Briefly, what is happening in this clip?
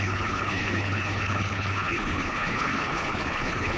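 Wind and road noise on an action camera mounted on the outside of a moving truck: a steady rush, with a low rumble that comes and goes.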